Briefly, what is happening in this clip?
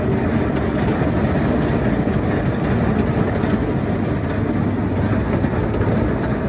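A snowplow vehicle's engine running while its front V-plow scrapes and pushes packed snow and ice along the road, a steady rough scraping rattle.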